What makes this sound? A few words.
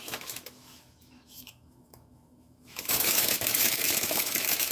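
plastic bag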